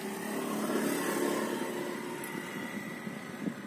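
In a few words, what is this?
vehicle engine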